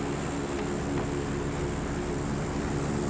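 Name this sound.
turboprop engine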